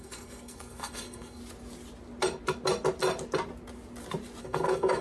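Metal parts of a Mercury 150 outboard's midsection clanking and knocking as the exhaust housing is worked loose and slid apart: a quiet start, then a burst of sharp clinks and knocks about halfway through and another near the end.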